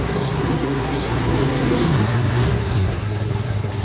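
Motorcycle engine running as it rides past close by, loudest about two seconds in.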